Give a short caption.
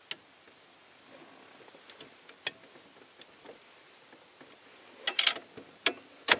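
Scattered sharp clicks and light knocks of small steering-column parts and a screwdriver being worked on a Ford F-150 column during reassembly.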